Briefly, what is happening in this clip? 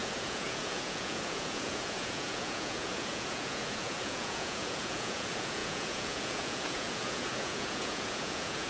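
Water rushing over a wide, stepped river waterfall of low rock ledges: a steady, even roar of falling water.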